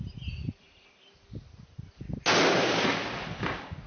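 A single loud shot from a Sauer S 101 Classic XT bolt-action rifle in .308 Winchester, about two and a half seconds in, its echo dying away over about two seconds.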